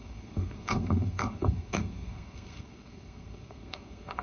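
A few sharp clicks and taps with a light thud to them: three about half a second apart in the first two seconds, then a quick run of small clicks near the end.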